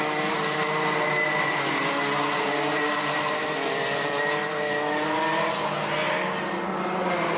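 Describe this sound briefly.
Rotax 125cc two-stroke kart engines racing, several karts at once, their pitches rising and falling as they accelerate and lift off.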